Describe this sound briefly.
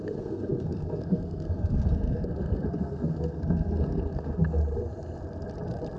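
Underwater recording of air bubbling out of the divers' open-bottomed sea-walk helmets: a steady gurgling, churning noise that swells and dips slightly.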